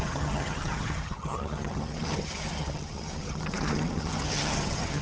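Wind buffeting the microphone in gusts: the low rumble dies down after the first second and picks up again near the end, with a few light knocks and scrapes over it.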